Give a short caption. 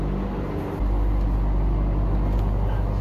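Caterpillar 3208 V8 diesel engine idling below deck, a steady low hum heard through the yacht's cabin.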